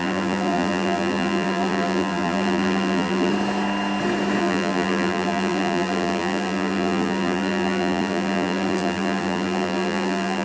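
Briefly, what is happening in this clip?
An electric power tool running steadily with a constant hum.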